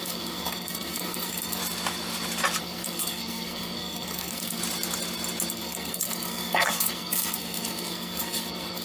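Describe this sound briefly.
Aluminium intake manifold being lifted and shifted into place on a Nissan VK45DE V8, giving light scattered clinks and taps of metal on metal.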